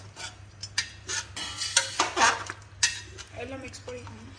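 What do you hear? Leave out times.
Metal spoon stirring food in a cooking pot, scraping and clinking against its sides at an irregular pace, over a steady low hum.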